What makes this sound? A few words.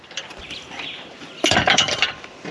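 knocks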